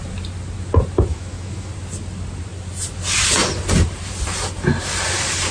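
A few soft knocks about half a second in, then rustling of hair and clothing as hands run through long hair and pull out a hair tie.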